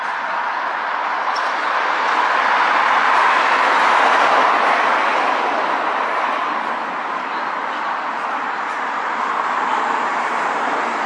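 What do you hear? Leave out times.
City street traffic noise, with vehicles passing.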